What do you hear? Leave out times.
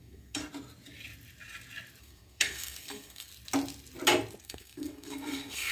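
Metal spatula scraping and pressing a thick roti on a hot tawa in a series of irregular strokes, with ghee sizzling under it.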